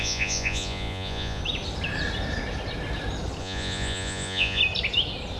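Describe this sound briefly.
Wild birds singing and calling outdoors: a mix of chirps, short trills and whistles from several birds, some of them overlapping, over a steady background hiss.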